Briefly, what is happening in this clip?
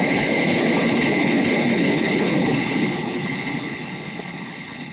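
Mutiara Selatan passenger train running through at speed.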